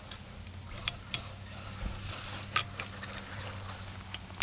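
WLtoys L303 RC buggy with a brushed electric motor driving across wet grass, heard as a steady low hum, with several sharp clicks, the loudest near the end.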